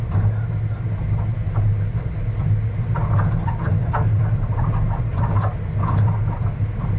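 Vehicle driving along a gravel dirt road: a steady low rumble from the engine and tyres, with scattered clicks and rattles that are busiest in the second half.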